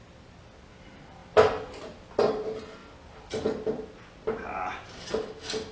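Sharp metal clanks and knocks, about seven over four seconds with a short ringing after each, the first and loudest about one and a half seconds in. An aluminium front-mount intercooler is bumping against the car's front end as it is pushed into place for a test fit.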